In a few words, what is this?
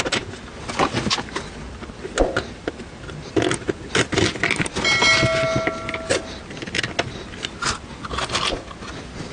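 drill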